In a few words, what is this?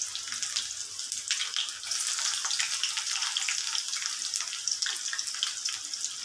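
frying oil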